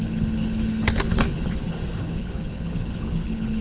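Computer keyboard keystrokes: several quick key clicks about a second in, entering drafting commands, over a steady low hum.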